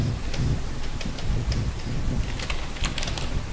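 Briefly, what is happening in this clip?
Computer keyboard keys clicking faintly and irregularly over a low steady hum.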